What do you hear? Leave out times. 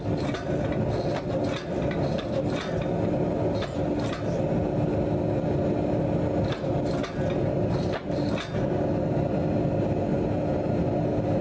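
Hydraulic forging press running steadily, its pump motor humming on one steady pitch while it squeezes a hot steel billet.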